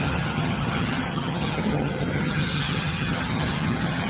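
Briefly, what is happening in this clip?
Workshop machinery running steadily, a continuous low hum with a noisy hiss above it.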